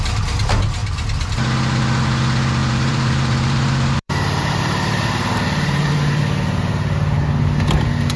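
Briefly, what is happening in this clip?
1986 Jeep Grand Wagoneer's AMC 360 V8 running at idle, a steady low drone.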